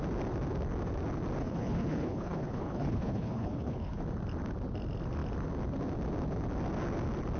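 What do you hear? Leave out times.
Loud, steady rush of wind buffeting the onboard camera's microphone on a Multiplex Cularis model aircraft in flight.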